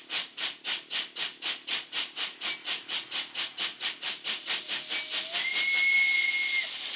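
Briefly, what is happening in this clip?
Steam locomotive pulling away.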